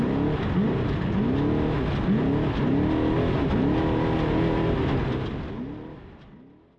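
Off-road race vehicle's engine heard from inside the cab, revs rising and falling over and over, about once a second, as it is driven over rough desert trail. The sound fades out near the end.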